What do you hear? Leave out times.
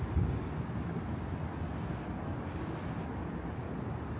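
Steady outdoor city background: a low rumble of street traffic.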